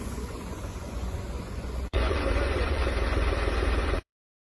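New Holland 5620 tractor's diesel engine idling, heard close with an even low throb. About two seconds in the sound jumps louder, then stops abruptly a little after four seconds.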